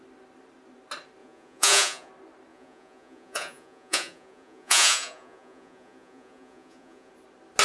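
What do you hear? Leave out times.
Hammer striking a cut steel plate lying on a steel welding table: seven sharp metallic strikes at uneven intervals, four heavy and three lighter, each ringing briefly.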